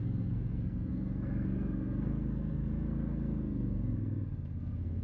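ATV engine running under way as the quad is ridden along a trail, its note rising a little and then easing off about four seconds in.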